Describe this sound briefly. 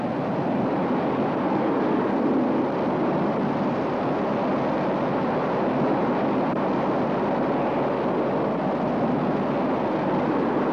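Jet fighter in flight: a steady, even rush of turbojet engine noise.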